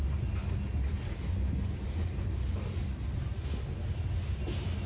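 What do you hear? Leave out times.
Coal cars of a freight train rolling past close by: a steady low rumble of steel wheels on rail with a clattering hiss.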